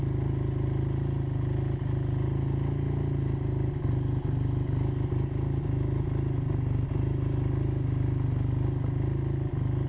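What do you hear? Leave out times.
A 1976 Suzuki RE5's 500cc single-rotor Wankel engine idling steadily.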